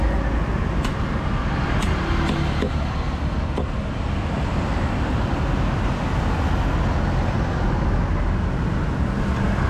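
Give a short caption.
Steady rumble of road traffic with outdoor market background.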